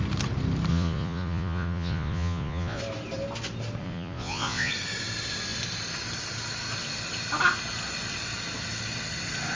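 A few sharp snaps and rustles as long leaves are cut from the plant, then about four seconds in water starts running steadily from a garden hose onto the leaves as they are washed.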